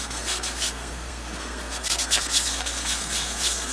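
A cloth rubbing sewing machine oil into the black finish of a Singer 221 Featherweight's bed in a run of quick, irregular strokes, busier in the second half.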